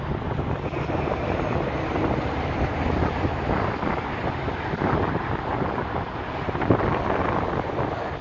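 Low, steady rumble of a heavy-haul semi tractor's diesel engine pulling an oversized bridge-span trailer slowly through a tight turn, mixed with wind buffeting the microphone.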